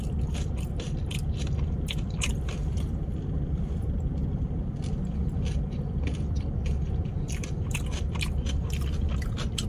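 Close-up chewing of crunchy fried tortilla chips: a run of quick, crisp crunches over a steady low hum inside a car.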